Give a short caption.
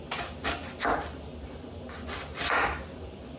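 A knife slicing a red onion on a cutting board.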